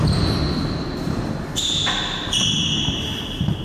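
A few dull thuds and shuffling on a wooden squash court floor. Steady high whistle-like tones come and go over them.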